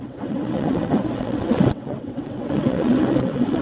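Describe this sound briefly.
Wind buffeting the microphone of a camera on a moving bicycle, with road noise underneath; the rushing rises and falls in loudness, with occasional brief knocks.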